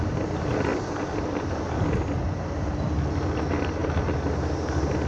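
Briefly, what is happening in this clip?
Segway Ninebot Max G2 electric kick scooter riding steadily along a trail: tyre rumble and wind on the microphone, with a faint steady hum underneath.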